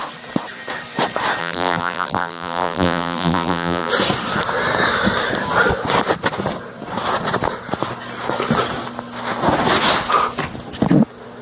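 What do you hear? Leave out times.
Irregular knocks, clicks and rustles of a phone camera being carried, fingered and set down, with footsteps and a low, indistinct voice in places.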